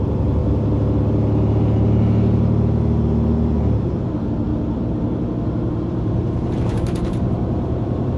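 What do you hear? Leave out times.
Mercedes-Benz O530 Citaro bus's rear diesel engine, with its Voith automatic transmission, running under way, heard from directly above the engine.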